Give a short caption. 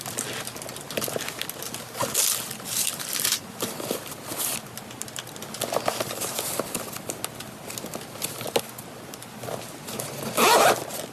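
Handling a Coach signature chambray tote with leather trim: quiet, intermittent rustles and scrapes of fabric and leather, with zipper pulls on the inside zip pocket.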